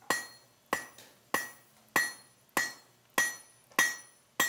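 Hand hammer striking red-hot steel on an anvil: eight even blows, about three every two seconds, each with a short metallic ring. A blacksmith drawing out the steel bar.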